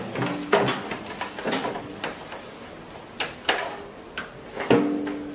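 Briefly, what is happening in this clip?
Irregular plastic clicks and knocks as a facial machine's handpiece is unplugged and the ultrasound handpiece is plugged in and handled, a few knocks sharper and briefly ringing.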